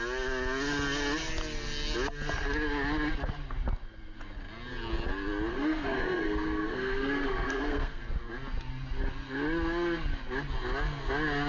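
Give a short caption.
Suzuki AX100's two-stroke single-cylinder engine racing, its pitch rising and falling over and over as the rider opens and closes the throttle and changes gear, with short drops off the throttle.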